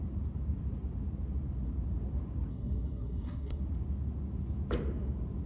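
Steady low rumble of the room's background noise, with two faint clicks about three and a half seconds in and a sharper click near five seconds.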